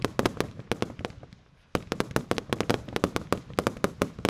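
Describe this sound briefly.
Consumer fireworks display firing in quick succession.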